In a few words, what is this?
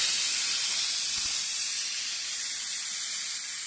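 laser cutter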